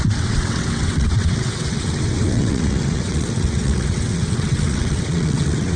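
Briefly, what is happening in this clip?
Steady trickling and splashing of water running into a backyard koi pond.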